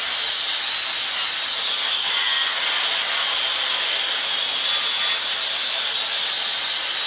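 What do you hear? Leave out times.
A handheld power tool running steadily with a hiss, its high whine wavering up and down as the load changes.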